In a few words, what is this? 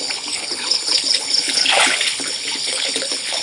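water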